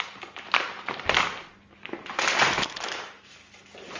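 Crinkly plastic packaging of a bag of chocolates rustling and crackling as it is handled and put down, in four or five short bursts with brief pauses between.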